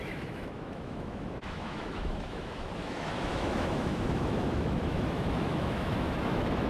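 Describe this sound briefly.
Surf breaking and washing over the shallows in a continuous rush, with wind buffeting the microphone.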